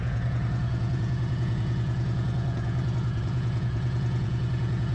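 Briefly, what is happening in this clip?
2020 Harley-Davidson Road Glide's Milwaukee-Eight V-twin idling steadily on a test run after an oil filter relocation kit and oil cooler have been fitted.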